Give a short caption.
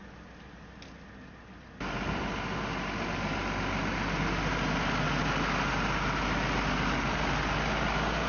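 Heavy armoured vehicle's engine running loud and close.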